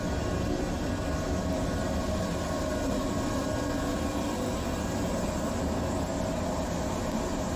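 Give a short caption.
Yellow 105-series electric trains standing at the platform with their onboard equipment running: a steady mechanical hum and hiss with a few steady tones.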